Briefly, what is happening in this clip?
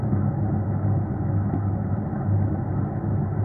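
Steady rumble of riding along an asphalt road, picked up by a camera mounted on the moving vehicle.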